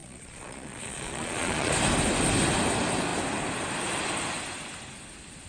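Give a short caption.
Surf on a beach.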